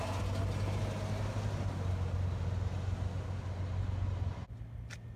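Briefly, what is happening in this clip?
Road traffic noise: a vehicle engine's steady low hum.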